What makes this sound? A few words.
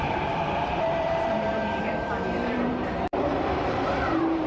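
subway train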